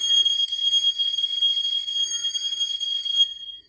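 Carbon monoxide alarm sounding one steady, high-pitched tone, set off by about 290 ppm of carbon monoxide from a petrol generator's exhaust. The tone cuts off about three and a half seconds in while the alarm's button is pressed.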